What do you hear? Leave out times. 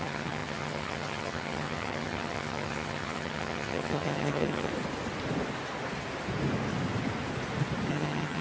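Steady heavy rain with thunder rumbling in long, low rolls.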